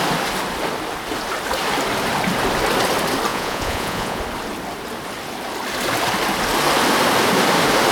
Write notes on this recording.
Next to the port wall are hundreds of huge concrete blocks which are designed to break up the waves. You can climb around these blocks and get right next to the water, and that is where the recording was taken. ZOOM H1